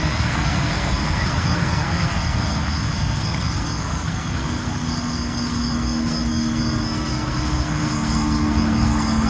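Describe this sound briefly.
Night insects chirping.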